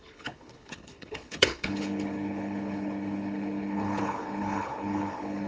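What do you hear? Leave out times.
Clicks and knocks of an aluminium tube being handled at a Proxxon mini lathe.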